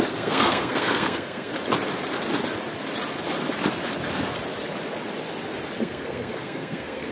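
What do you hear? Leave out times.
A steady rushing hiss.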